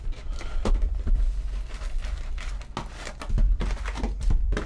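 A sealed Panini Prizm baseball card box being unwrapped and opened: plastic wrap crinkling and tearing, with a few sharp clicks from the cardboard box.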